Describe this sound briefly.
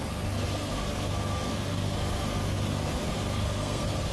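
Twin Tohatsu 250 four-stroke V6 outboards running steadily at cruise, around 4400 rpm, with a low pulsing drone and a thin steady whine over a constant rush of wind and water.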